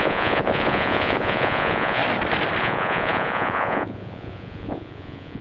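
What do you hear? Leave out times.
Wind rushing over the microphone of a moving rider's camera.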